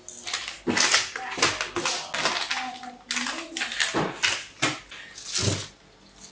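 Irregular rustling and handling noises: plastic packets crinkling as they are sorted out of a woven water-hyacinth basket, then the wicker basket scraping and creaking as it is lifted onto a wooden shelf near the end.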